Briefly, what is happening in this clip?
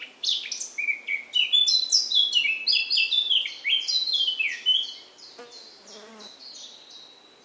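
A songbird singing in three long bouts of rapid, varied, high-pitched chattering notes, with quiet gaps between them.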